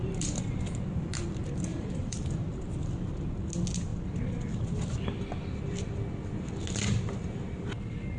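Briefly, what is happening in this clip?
Kitchen food-prep sounds: garlic cloves being peeled and cut with a chef's knife on a plastic cutting board, making scattered sharp taps and clicks.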